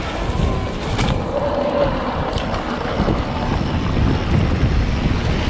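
Wind buffeting the microphone and tyres rumbling over a dirt trail as an electric mountain bike rolls downhill, getting louder as it picks up speed, with a couple of sharp clicks.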